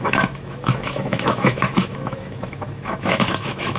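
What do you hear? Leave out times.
Plastic toy knife sawing through a velcro-joined plastic toy kiwi on a plastic cutting board.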